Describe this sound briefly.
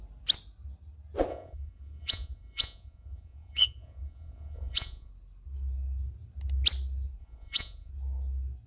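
Caged cucak rawis calling.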